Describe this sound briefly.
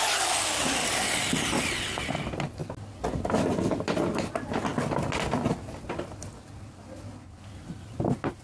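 Angle grinder cutting and shaping a piece of coconut shell, the motor's pitch dipping and rising as the disc bites into the shell and eases off.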